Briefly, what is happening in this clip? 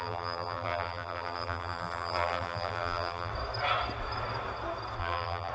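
Crickets chirping faintly at night in a steady pulsing trill, over a low steady hum and hiss.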